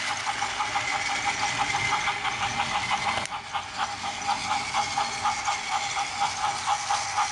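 Battery-powered Trackmaster toy train engine running on plastic track: a steady motor whine with a rapid, even ticking of about six ticks a second from its gears and wheels. One sharp click about three seconds in.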